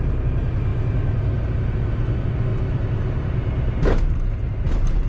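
Semi-truck engine running low and steady, heard inside the cab as the truck rolls slowly, with a short sharp burst of noise about three and a half seconds in and a few smaller ones just after.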